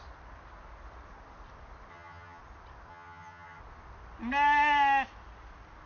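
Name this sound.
sheep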